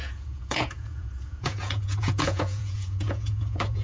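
Hands handling and turning the black plastic bottom cover of an Instant Pot Duo: scattered sharp plastic clicks and taps, the loudest about a second in and a run of them near the middle, over a steady low hum.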